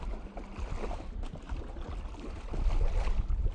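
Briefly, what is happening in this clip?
Water splashing and sloshing around a plastic kayak as it is worked free of the sand it is stuck to in shallow water, with small irregular knocks and scrapes against the hull.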